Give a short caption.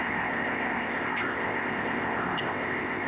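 Steady loud background noise, with a few faint metallic clicks as a ring spanner turns a bolt on the locomotive bogie's shock-absorber mounting.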